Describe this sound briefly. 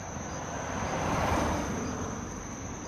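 Steady high-pitched cricket chirping with a low rumble underneath.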